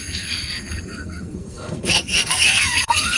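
Breathless, near-silent laughter: quiet wheezy gasps with a few faint squeaks, loudest a little past the middle.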